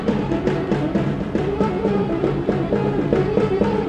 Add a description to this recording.
Every year around Christmas time all sorts of makeshift bands travel the city playing repetitive patterns (they pretend they are doing traditional rhythms or carols but far from the truth) and hoping for passers by and people living in apartment blocks to give them money. Recorded with Superlux S502 Stereo ORTF mic and a Zoom F8 recorder.